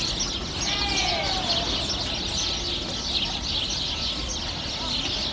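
A flock of small birds chirping continuously in a dense chorus of high, overlapping chirps, with a lower falling call about half a second in.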